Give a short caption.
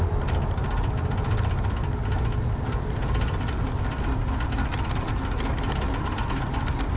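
Bicycle riding heard from a camera mounted on the bike: a steady low rumble of wind on the microphone.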